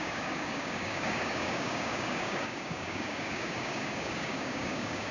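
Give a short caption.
Ocean surf washing onto the shore: a continuous, steady rush of breaking waves.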